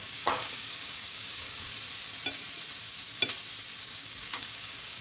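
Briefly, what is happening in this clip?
Onions and garlic sizzling in hot oil in a wok, with a slotted spatula scraping and clacking against the pan as it stirs them.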